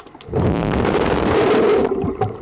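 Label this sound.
diver bubbles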